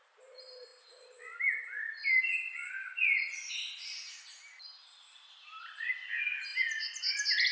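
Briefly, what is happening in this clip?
Forest birds singing.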